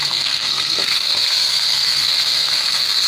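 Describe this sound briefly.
Marinated chicken pieces sizzling as they go into hot oil in a pan: a steady frying hiss with light crackles.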